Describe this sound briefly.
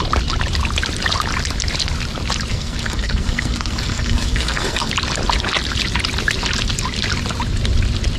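Shallow muddy water splashing and trickling, with many small splashes and drips over a low rumble.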